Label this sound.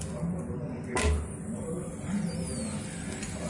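spatula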